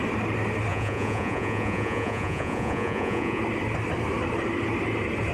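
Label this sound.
train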